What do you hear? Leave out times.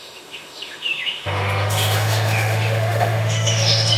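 Songbirds chirping and singing, many short calls.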